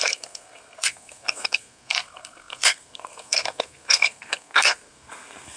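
Plastic toy dinosaur figures clattering against each other and the plastic toy box as they are rummaged through, in a string of irregular sharp clacks with rustling between them.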